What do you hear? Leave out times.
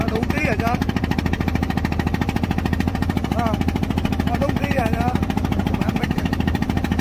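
A small wooden boat's engine running steadily under way, a constant low drone that does not change.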